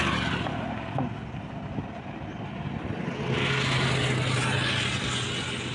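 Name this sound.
road traffic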